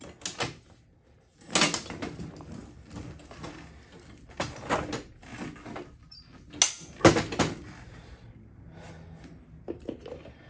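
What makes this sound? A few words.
motorcycle parts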